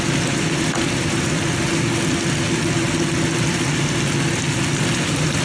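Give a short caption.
Steady whirring machine hum with a constant low tone and a hiss.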